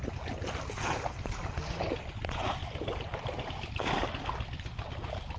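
Shallow muddy water splashing and sloshing as a bamboo plunge-basket fish trap is thrust down into it again and again, a splash about every second and a half, with the wading legs stirring the water in between.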